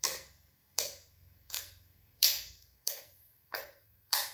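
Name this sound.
slime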